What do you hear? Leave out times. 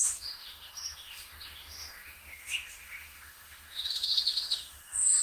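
Several songbirds singing and chirping, with quick trills and repeated high notes.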